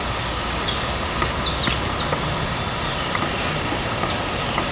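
Scattered light ticks and rustles from a groundhog with a peanut butter jar stuck on its head, moving over dry leaves and grass, over steady background hiss with a few faint high chirps.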